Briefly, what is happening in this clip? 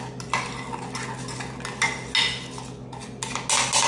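A utensil stirring and scraping around a small bowl, mixing a mayonnaise dressing.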